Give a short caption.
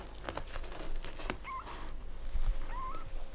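Week-old kittens mewing.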